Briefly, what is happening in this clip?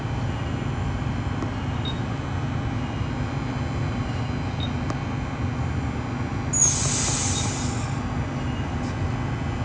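Steady low rumble of a passenger train.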